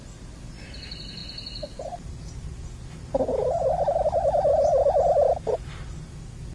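A hen's long, warbling call lasting about two seconds, starting about three seconds in, with a short extra note right after it. Before that there is a faint high whistle of about a second.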